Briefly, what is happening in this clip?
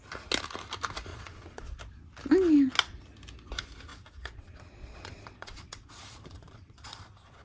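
Paper rustling and crinkling as hands fold and press a small paper basket together, with scattered crisp clicks and scrapes.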